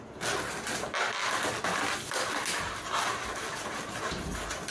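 Latex modelling balloon twisted into a heart, rubbing and squeaking under the hands as it is pressed flat against a wall to set its shape. Irregular squeaks, with sharper ones about a second and about two and a half seconds in.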